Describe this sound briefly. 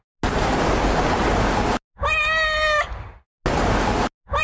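A cat's meow.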